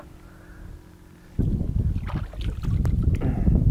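Muffled, quiet underwater sound from a submerged camera with a faint steady hum. About one and a half seconds in it gives way abruptly to loud wind rumble on the microphone and water moving around a kayak, with a few small knocks.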